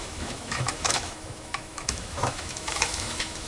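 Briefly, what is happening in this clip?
Irregular clicks and taps of typing on a computer keyboard, over a low steady hum.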